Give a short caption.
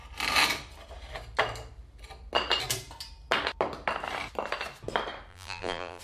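Handsaw cutting through plywood in short, irregular strokes, finishing slot cuts that stopped short of drilled holes. Wooden offcuts knock against the bench with a few brief pings as they come free.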